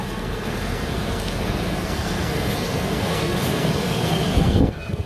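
Metal shopping cart rolling and rattling as it is pushed, a steady clatter that cuts off suddenly near the end.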